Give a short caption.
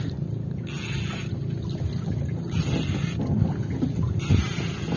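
Outrigger fishing boat's engine running with a steady low hum.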